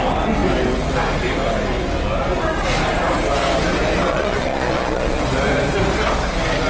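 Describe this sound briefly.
Indistinct chatter of people talking in a large room, over a steady low hum.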